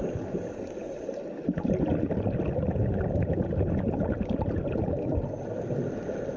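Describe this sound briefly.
Scuba breathing through a regulator, heard underwater: long bubbling rushes of exhaled bubbles.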